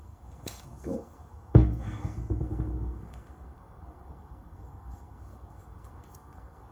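Handling noise on the workbench: a light click about half a second in, then a loud thump about one and a half seconds in followed by a low rumble for a second or so, then quiet room tone.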